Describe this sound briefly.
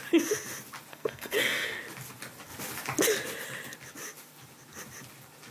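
Short breathy wheezes from a person laughing hard almost without voice, four bursts.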